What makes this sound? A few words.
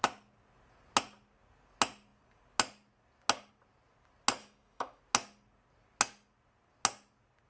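hammer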